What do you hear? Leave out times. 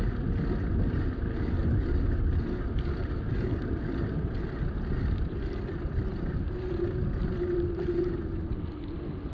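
Wind rumbling on the microphone with road and tyre noise from a moving bicycle.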